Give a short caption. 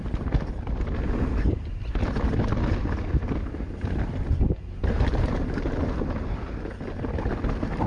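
Mountain bike riding down a rough dirt singletrack: tyres rolling on dirt and rocks and the bike clattering over bumps, with rushing wind on the microphone. The knocks come irregularly all through.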